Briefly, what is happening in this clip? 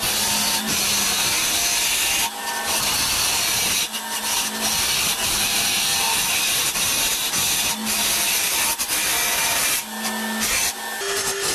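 A turning tool cutting inside a spinning pear wood vase on a wood lathe: a continuous scraping hiss of steel on wood, broken by many short pauses as the tool is lifted, over the lathe's steady hum.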